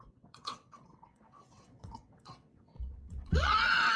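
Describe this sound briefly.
Children sipping and slurping water from drinking glasses without using their hands, faint small mouth and glass sounds.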